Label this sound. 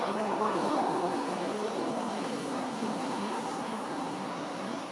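traffic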